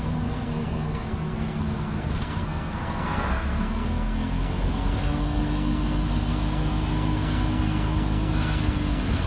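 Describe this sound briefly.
Alexander Dennis Enviro350H bus engine running under load, heard from inside the upper deck.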